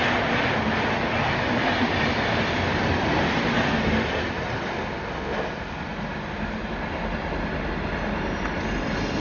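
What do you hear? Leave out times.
Passenger coaches of an express train rushing past at speed, their wheels clattering over the rail joints with a steady rush of noise.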